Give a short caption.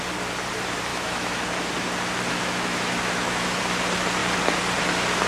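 Steady hiss with a low hum underneath, slowly growing louder.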